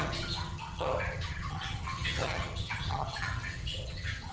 The city museum of Aarau made some parts of the tunnels accessible for the public. Here you here a walk through the narrow tunnel.
Aarau, Switzerland, 14 March 2016, 14:00